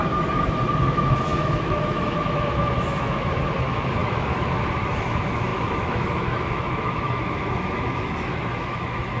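Sydney Trains Waratah (A set) double-deck electric train pulling in along the platform: rolling rumble with a steady electric motor whine that eases off slightly toward the end.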